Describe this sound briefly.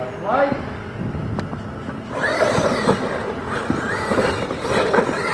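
Radio-controlled monster trucks running over a dirt track, with short squeals and knocks, mixed with the indistinct talk of people close by.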